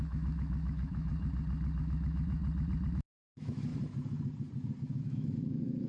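Yamaha Bolt's air-cooled V-twin running through an aftermarket exhaust, a loud, evenly pulsing low exhaust note. It breaks off for a moment about two and a half seconds in, then runs again, its pitch rising a little near the end.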